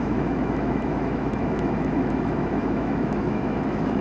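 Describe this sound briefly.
Steady cabin noise inside an Airbus A320-200 during descent: the even rush of the engines and airflow heard through the cabin.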